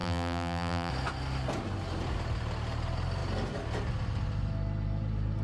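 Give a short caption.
Full-size Dodge 2500 pickup's engine running at low revs as the truck crawls up over rocks, its pitch shifting slightly a couple of times.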